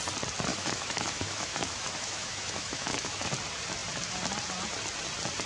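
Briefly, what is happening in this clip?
Steady rain falling, with a constant hiss and many individual drops ticking close by.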